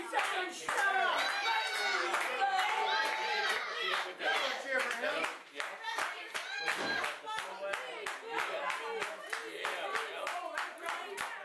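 Audience clapping in a steady rhythm, about three claps a second and strongest in the second half, over voices talking and calling out.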